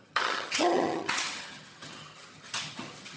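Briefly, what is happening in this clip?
Sumo wrestlers clashing at the charge.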